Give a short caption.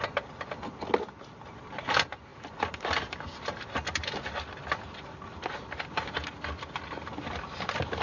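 Plastic centre-console trim and wiring connectors of a BMW E46 being handled: many scattered clicks, taps and rattles as connectors are unplugged and trim pieces are worked loose.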